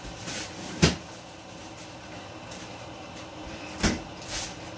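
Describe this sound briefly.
Kitchen clatter from someone moving around off camera: a few sharp knocks and bangs.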